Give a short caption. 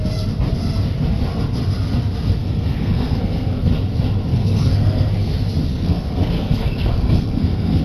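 Tobu Urban Park Line commuter train running between stations, heard inside the passenger car.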